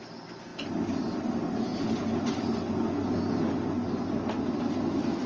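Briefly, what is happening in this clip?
Soft-serve ice cream machine running with a steady hum.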